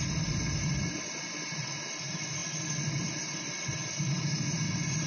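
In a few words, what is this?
propane torch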